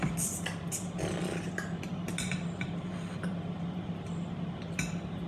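Kitchen tongs clicking and tapping against a glass bowl while rice salad is mixed: a quick run of sharp clicks, then one more about five seconds in, over a steady low hum.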